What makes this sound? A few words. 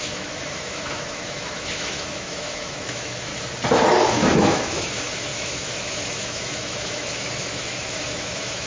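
simmering pot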